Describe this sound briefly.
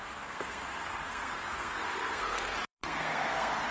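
Crickets chirping steadily in a dense high trill, over a faint background hiss.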